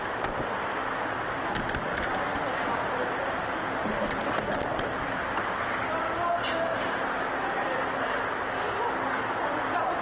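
Steady background din in a kart garage with indistinct voices, and several sharp knocks and clicks close to the kart's camera as the driver climbs out of the kart.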